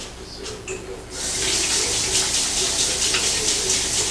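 Kitchen sink faucet turned on about one and a half seconds in, water running steadily into the sink as hands are washed.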